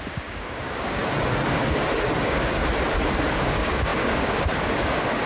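Steady rush of the fast-flowing White River, growing louder about half a second in, with a few short low thumps on the microphone.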